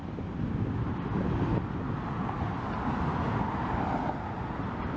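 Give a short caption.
Road traffic on a multi-lane highway.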